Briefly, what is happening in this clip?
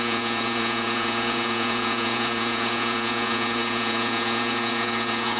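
A vacuum pump and a heat gun running together, a steady hum under an even blowing hiss. The pump holds suction under the heated plastic sheet, drawing it down over the mould.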